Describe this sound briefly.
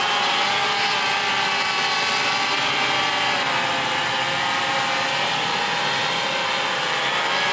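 HexaCrafter 800 hexacopter's motors and propellers holding a hover: a steady multi-tone buzzing whine whose pitches drift slightly as the motors adjust.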